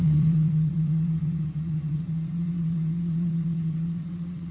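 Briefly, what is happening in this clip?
Jet airliner rumble heard from inside the cabin.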